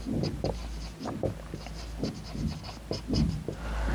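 Marker pen writing on a whiteboard: faint, irregular short strokes as words are written.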